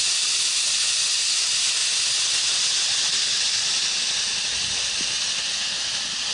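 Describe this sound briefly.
Rushing hiss of a partly frozen waterfall, its water pouring through the ice into a plunge pool, steady and loud.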